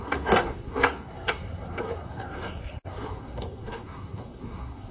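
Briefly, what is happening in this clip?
Metal clicks and rattles from a square steel tube being set into a cut-off saw's vise and the vise screw being turned to clamp it.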